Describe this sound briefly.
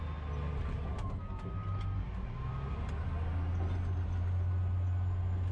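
Caterpillar D10T dozer's diesel engine running under load, heard from inside the cab, with scattered clanks from the tracks and blade.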